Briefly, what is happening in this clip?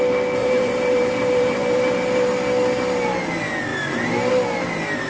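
Electric stand mixer motor whining as its wire whisk beats an egg yolk and sugar mixture in a steel bowl.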